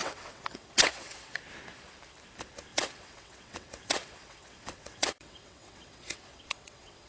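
Bushcraft knife blade shaving thin curls of wood for fire-starting: a dozen or so short, sharp scraping cuts at irregular intervals, the loudest about half a second in.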